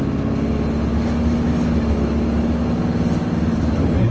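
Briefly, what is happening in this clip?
City bus engine heard from inside the passenger cabin, pulling away and accelerating.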